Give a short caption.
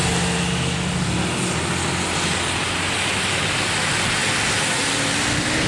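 Wind buffeting the microphone in the rain.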